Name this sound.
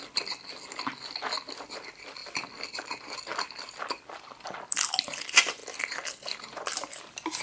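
chewing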